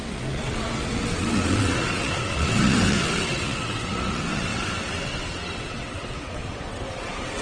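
A passing motor vehicle, its sound swelling to a peak about two and a half seconds in and then slowly fading.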